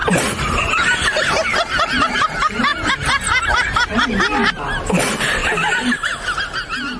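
High-pitched snickering laughter from several voices at once, running on without a break.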